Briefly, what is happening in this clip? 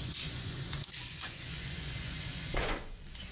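ICMm intercity train passenger door opening after its button is pressed: a quick series of clicks and short hisses from the door mechanism over a low steady hum.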